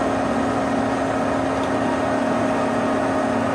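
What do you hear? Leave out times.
Putzmeister concrete pump truck's engine and hydraulic system running, a loud, even hum.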